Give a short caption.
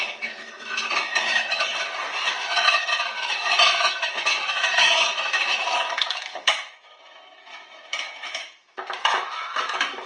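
A homemade chain-reaction machine running.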